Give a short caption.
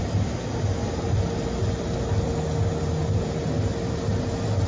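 Flow Mach 200 waterjet cutting head running: a steady hiss and rush of the high-pressure water jet cutting a metal plate over the water tank.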